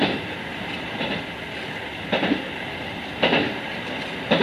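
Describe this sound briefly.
JR West 221 series electric train running.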